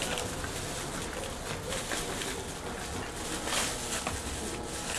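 Cabin ambience of a Tokyu 8500 series train standing at a station: a low steady hum with scattered light knocks and footsteps.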